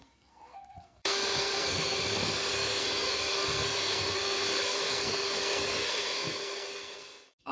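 Electric hand mixer beating egg-white icing in a stainless steel bowl: it switches on suddenly a second or so in, runs steadily with a constant hum, then winds down and stops near the end.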